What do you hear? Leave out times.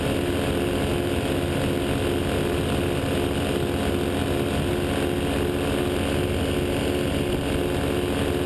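Paramotor engine and propeller running steadily in flight.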